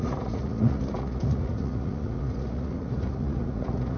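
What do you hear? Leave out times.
Inside a Class 390 Pendolino electric train pulling away: a steady low hum over the rumble of wheels on track.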